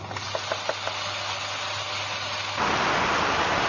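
Blended chili paste sizzling as it fries with minced garlic in a hot wok, stirred with a wooden spatula, with a few light taps about half a second in. The sizzling gets louder about two and a half seconds in.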